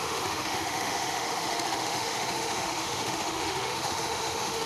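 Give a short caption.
Two-wheel power tiller's single-cylinder diesel engine running steadily under load while its rotary tiller cuts through dry stubble soil.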